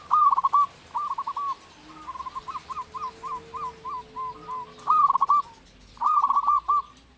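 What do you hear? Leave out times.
Zebra dove (perkutut) singing loudly.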